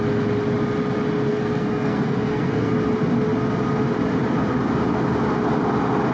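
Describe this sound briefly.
Snowblower loaders clearing a street: heavy diesel engines running steadily under a constant whine.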